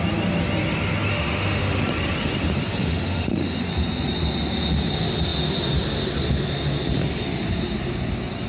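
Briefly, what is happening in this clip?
London Northwestern Railway Class 350 Desiro electric multiple unit drawing into the platform, with a steady rumble and a couple of sharp knocks.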